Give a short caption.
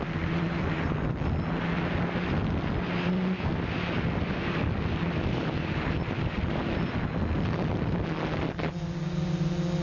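Small multirotor drone's motors and propellers humming steadily, with wind buffeting the microphone.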